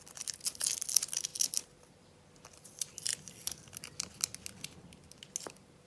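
Clear adhesive tape being pulled off its roll, a crackling peel in a few short spells, then a snip of scissors about five and a half seconds in.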